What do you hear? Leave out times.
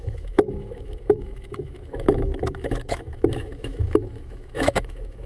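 Choppy water slapping against a moored boat's hull, with a steady low rumble of wind on the camera.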